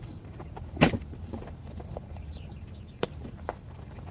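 Scissors snipping fabric: a few sharp, separate clicks, the clearest about a second in and two more after three seconds, with faint ticks between.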